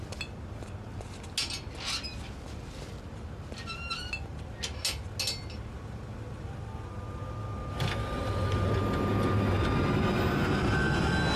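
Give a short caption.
A small Suzuki hatchback's engine running with a steady low rumble.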